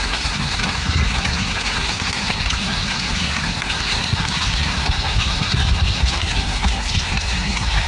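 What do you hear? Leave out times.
Spring water pouring and trickling steadily from a pipe outlet, with irregular low thumps on the microphone.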